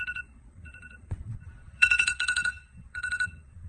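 iPhone alarm ringing: short groups of rapid high beeps repeating about once a second. There is a single knock about a second in.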